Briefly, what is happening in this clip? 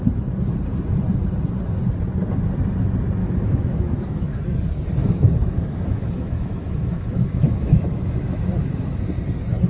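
Low, steady rumble of a car driving through floodwater, heard from inside the cabin, with scattered light ticks of rain on the windshield.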